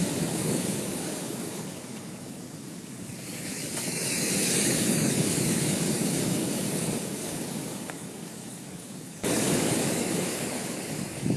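Sea surf washing on a pebble beach, a steady hiss that swells and fades, jumping suddenly louder about nine seconds in.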